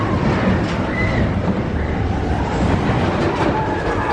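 Roller coaster train of Expedition Everest running along its track through a dark section, a steady loud rumble and clatter.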